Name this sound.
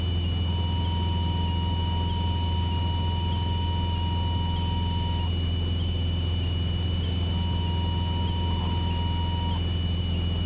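stall warning horn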